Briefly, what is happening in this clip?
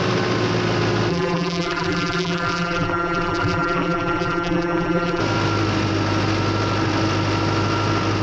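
Deutz-Fahr Agroplus 75 tractor's diesel engine running steadily while the tractor drives.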